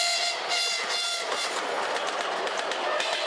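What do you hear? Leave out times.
A ChS4 electric locomotive's horn sounding a greeting.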